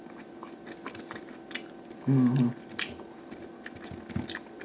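Scattered sharp clicks and crackles as turkey bacon is torn and picked apart by hand over a glass plate, with a brief hum of voice about halfway through.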